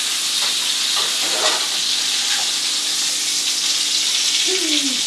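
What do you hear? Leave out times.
Goose breast steaks searing in a frying pan, sizzling steadily.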